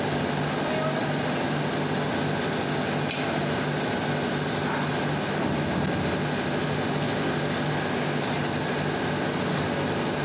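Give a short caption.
Steady, loud drone of marine diesel engines running in a ship's engine room, with a constant low hum and a higher whine.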